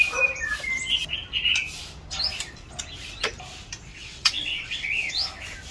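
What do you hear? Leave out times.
White-rumped shama singing: a long run of varied, gliding whistled phrases with short sharp clicks between them and a few brief pauses.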